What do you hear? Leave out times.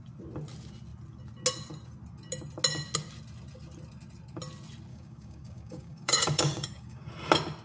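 Salad servers knocking and clinking against a glass mixing bowl as a salad is tossed.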